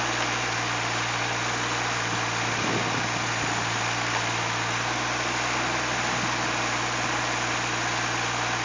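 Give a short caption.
JCB 8014 CTS mini excavator's diesel engine running steadily while the machine digs, with a constant low hum.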